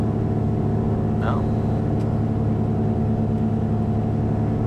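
The two geared, turbocharged Continental six-cylinder piston engines of a Cessna 421C running steadily at run-up power, heard inside the cabin, during a magneto check with each magneto isolated in turn.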